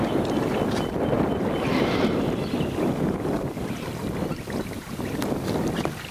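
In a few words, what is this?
cockatoo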